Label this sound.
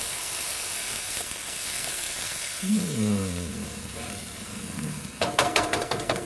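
sizzling sauce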